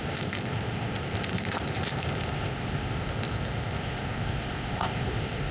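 A small glass jam jar handled in the hands: quick clicks and rustles at the lid and label in two short clusters about a half and one and a half seconds in, then one sharp click about four and a half seconds in.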